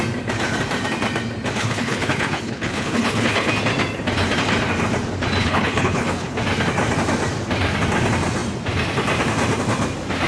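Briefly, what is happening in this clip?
Double-stack intermodal freight train rolling past at speed, its steel wheels clattering over the rail diamond and joints in a steady repeating rhythm under a continuous rumble of rolling cars.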